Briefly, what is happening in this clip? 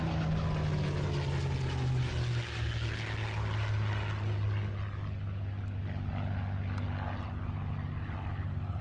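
A P-51 Mustang's Packard Merlin V-12 engine as the fighter flies past overhead.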